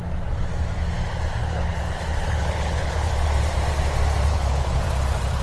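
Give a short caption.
A light propeller airplane's engine running as it goes past.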